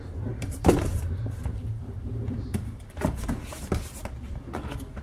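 Pitbull puppies scuffling and wrestling, with a few sharp knocks of paws and bodies against the pen's plastic walls; the loudest knock comes about a second in.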